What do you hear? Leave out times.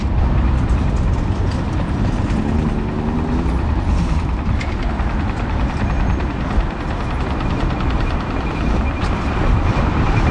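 Street traffic: a steady low rumble and hiss of motor vehicles.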